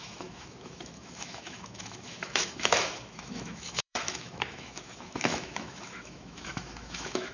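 Plastic and paper postal packaging rustling and crinkling in scattered handling crackles as it is peeled open by hand and an inner packet is pulled out, the loudest crackle about two and a half seconds in.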